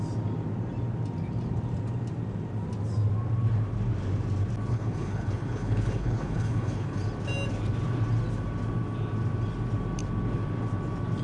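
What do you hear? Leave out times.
Car ferry's diesel engines running with a steady low drone, mixed with wind and water noise.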